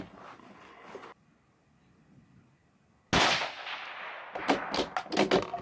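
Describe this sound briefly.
A single shot from a 17 Mach 2 bolt-action rimfire rifle: one sharp crack with a short fading tail.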